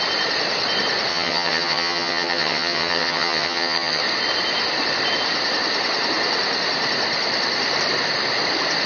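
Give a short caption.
A few sharp clicks of a rifle being handled.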